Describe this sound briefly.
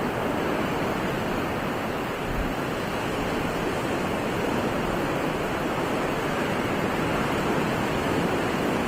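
Steady wash of surf on a beach, with some wind on the microphone.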